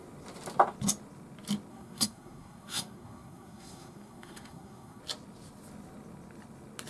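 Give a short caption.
Metal palette knife working oil paint on canvas: a series of short scrapes and light taps.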